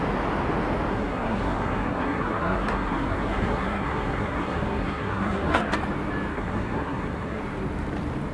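Steady outdoor city ambience: a low, even hum of distant road traffic, with a few faint clicks.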